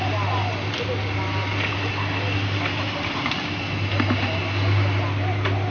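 A steady low hum runs throughout, with distant voices talking over it.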